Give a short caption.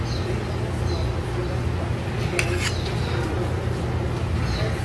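A steady low background hum, with a few faint clicks.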